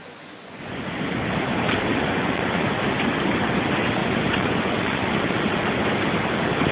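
Floodwater rushing in a swollen stream beside a washed-out road: a loud, steady noise of fast-moving water that comes in about half a second in, after a softer hiss.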